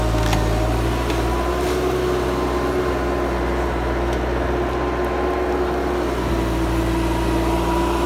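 Skid steer engine running steadily at a constant speed, with a steady tone hanging over the low drone and a few light clicks in the first half.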